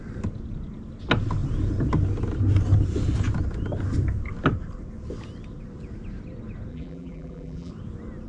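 Handling noise on a kayak: rustling and a few sharp knocks as the angler shifts and moves, loudest between about one and five seconds in. Faint bird chirps follow in the quieter part.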